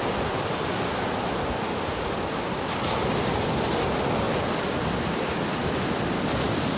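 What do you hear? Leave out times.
Ocean surf.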